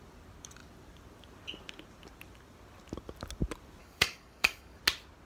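Fingers snapping in a steady beat, about two snaps a second, beginning past the middle after a few faint clicks.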